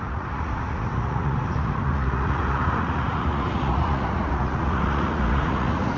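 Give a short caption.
A first-generation Ford Mustang convertible's engine running at low speed as the car drives slowly by, over a steady hiss of traffic on a road behind.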